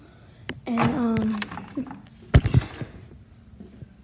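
A short wordless voiced sound about a second in, then one loud hard knock about two and a half seconds in, with a few light handling clicks around it.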